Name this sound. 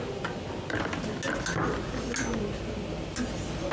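hose handling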